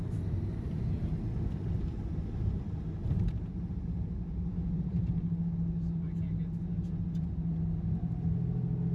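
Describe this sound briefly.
Toyota Camry driving at a steady speed, heard from inside the cabin: a constant low road-and-drivetrain drone with a steady hum, which the driver takes for a worn wheel bearing.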